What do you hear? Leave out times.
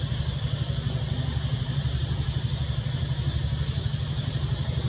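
A motor idling nearby: a steady low rumble with a fast, even pulse, under a constant high hiss.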